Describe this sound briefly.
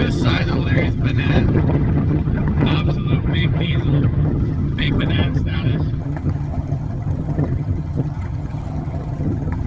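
Heavy wind buffeting the camera microphone as a dense, steady low rumble, over choppy water around a small aluminum fishing boat.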